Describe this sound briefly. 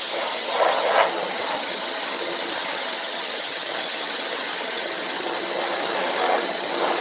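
Compressed-air paint spray gun hissing steadily as it sprays paint onto the model.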